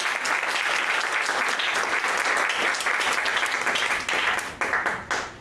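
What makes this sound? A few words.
audience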